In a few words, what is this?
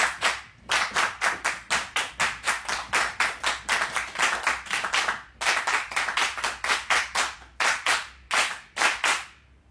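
clapping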